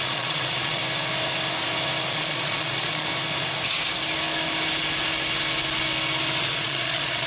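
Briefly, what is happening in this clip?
Steady engine hum at an even pitch.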